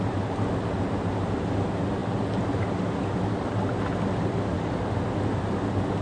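Creek water rushing over a rock ledge in small whitewater rapids: a steady, even rush of water, fullest in the low and middle range.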